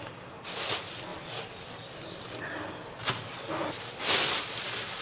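Thin plastic bag rustling and crinkling in several short bursts as buns are put into it by hand, loudest about four seconds in.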